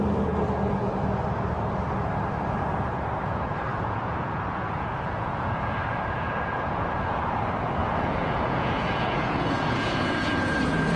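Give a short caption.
Twin-engine business jet on final approach with gear down, its turbofans whining over a broad rush of engine noise.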